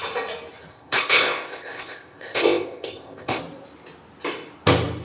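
Pots and utensils being handled, clattering and knocking again and again, with a loud clatter about every second.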